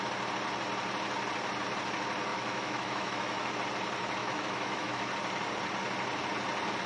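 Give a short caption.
Ready-mix concrete truck's diesel engine idling steadily.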